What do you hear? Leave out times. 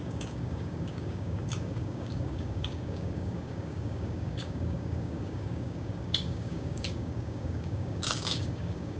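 A person chewing and biting crunchy fried tortilla pieces of nacho tacos close to the microphone.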